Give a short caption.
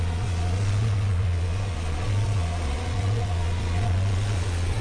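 Caterpillar 320 GC excavator's diesel engine running at a steady pitch.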